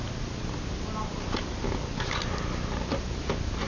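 A few light, sharp clicks and scratches as a small hand tool picks at the edge of a sealed cardboard retail box, trying to break the seal.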